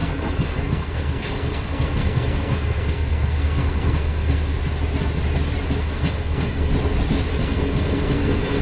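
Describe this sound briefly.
Pakistan Railways passenger train running, heard from the coach door: a steady low rumble of wheels on rail with clickety-clack over the rail joints.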